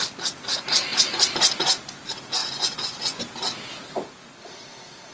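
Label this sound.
paintbrush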